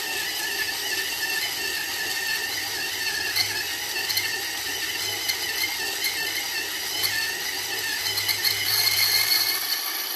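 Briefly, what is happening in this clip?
Gawoody electric motor kit turning a 1Zpresso K Pro hand grinder, its burrs grinding very hard light-roast coffee beans at a near-Turkish fine setting. The motor and burrs run steadily.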